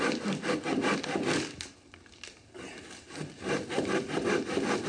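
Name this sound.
handsaw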